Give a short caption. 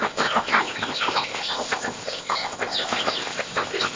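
A flock of hens and roosters clucking, many short calls overlapping, as they crowd in to be fed, with scattered short clicks among them.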